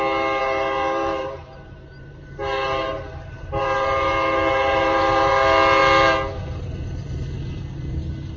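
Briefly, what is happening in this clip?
BNSF freight locomotive's multi-tone air horn sounding blasts for a grade crossing, the last group the standard long, long, short, long crossing signal. After the horn stops.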